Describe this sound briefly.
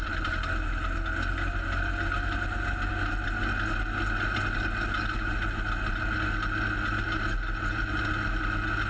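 Holden Torana open-sedan race car's engine running, heard from inside the cockpit at a loud, steady level, with the rumble of the car on the dirt track.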